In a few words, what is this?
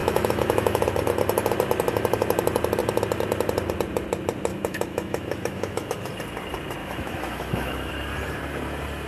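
motorcycle engine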